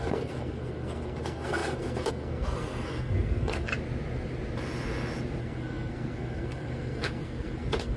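Handling of a metal tin of bits and a metal cantilever toolbox: scattered light metallic clicks and knocks, with two short scraping or sliding sounds about two and a half and four and a half seconds in, over a steady low hum.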